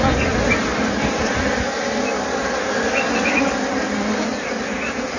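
Honeybee colony humming inside its wooden hive box: a faint, steady buzz.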